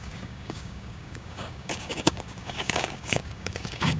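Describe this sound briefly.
Battle Spirits trading cards being flicked through by hand and slid against one another.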